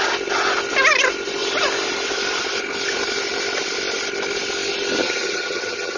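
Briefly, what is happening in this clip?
Compressed-air paint spray gun hissing steadily as it sprays paint onto a steel grill, dropping out for a moment a few times as the trigger is eased.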